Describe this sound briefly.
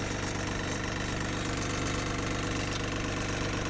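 Tractor engine running steadily.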